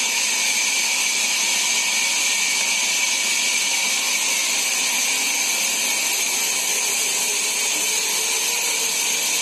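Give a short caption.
Sawmill band saw running with a steady, high-pitched whine.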